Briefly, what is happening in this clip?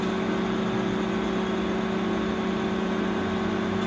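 A steady, unchanging electrical hum.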